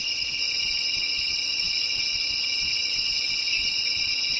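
Night insect chorus: a steady high-pitched shrill drone, unchanging throughout.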